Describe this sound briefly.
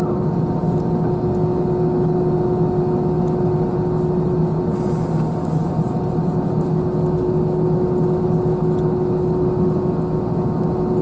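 Jet engines of an Airbus A321 (CFM56) heard from inside the cabin, running with a steady hum and a constant rush of air.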